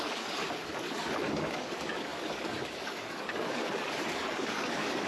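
Sea water rushing and splashing along a sailboat's hull under way, with wind buffeting the microphone.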